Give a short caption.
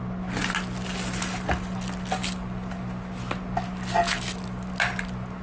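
The sheet-metal case of a computer power supply being closed up and handled, its bundled wires moved about: scattered clicks and knocks of metal.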